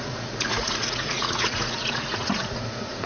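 Water trickling and dripping irregularly as the collection cup of a Tunze Comline DOC Skimmer 9012 is lifted out of the water, starting about half a second in, over a steady low hum.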